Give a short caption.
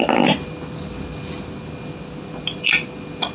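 Scattered clicks, taps and scrapes of makeup pots, lids and a small tool handled over a glass baking dish as makeup is added to clear slime.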